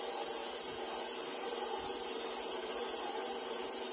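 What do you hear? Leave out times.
Electric tilt-head stand mixer running steadily, its dough hook kneading a sticky, still-loose bread dough in a steel bowl. The motor's even hum and hiss holds unchanged throughout.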